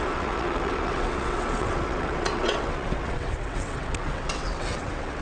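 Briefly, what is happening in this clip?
Gujiyas sizzling in hot ghee in a nonstick pan while a metal slotted spatula clinks and scrapes against the pan, lifting them out and dropping them into sugar syrup.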